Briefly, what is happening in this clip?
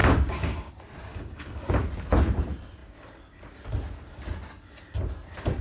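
Two wrestlers scrambling on a wrestling-ring mat: irregular thuds and slaps of bodies, hands and feet on the mat.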